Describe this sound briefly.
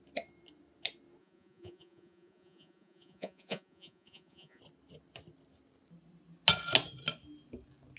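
Small metal parts clicking and clinking as a thin steel circular saw blade is fitted onto its shaft and the nut is tightened with small open-end wrenches, in a few busier clusters of clinks and taps rather than a steady run, over a faint steady hum.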